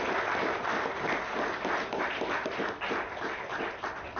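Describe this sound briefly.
Lecture audience applauding.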